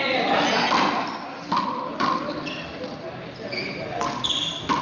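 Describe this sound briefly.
Frontón rally.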